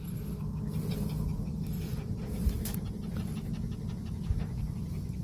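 Small long-haired dog panting rapidly and steadily, right up close to the microphone.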